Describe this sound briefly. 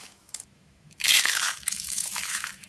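Old coloured soap being crushed.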